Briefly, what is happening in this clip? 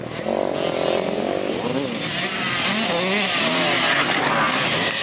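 Motocross dirt bikes revving hard up and over a dirt jump, engine pitch rising and falling with the throttle.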